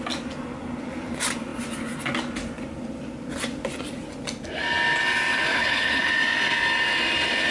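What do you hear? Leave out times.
A few faint clicks at a desk.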